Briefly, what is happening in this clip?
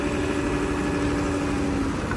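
Heavy diesel engine running and revving, its pitch falling.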